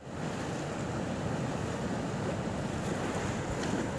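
Fast, muddy river rushing through rapids over rocks: a steady, unbroken wash of water noise.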